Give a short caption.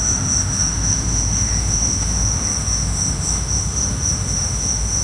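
Insects trilling in a steady, rapidly pulsing high-pitched chorus that goes on without a break.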